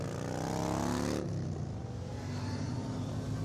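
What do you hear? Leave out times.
A procession of motorcycles riding past one after another, engines revving and rising in pitch as each accelerates away, their notes overlapping.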